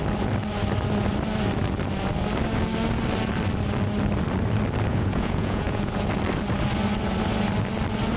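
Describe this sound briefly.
DJI Phantom 2 quadcopter's four brushless motors and propellers humming up close, the pitch sliding up and down as the rotors change speed, with wind buffeting the microphone.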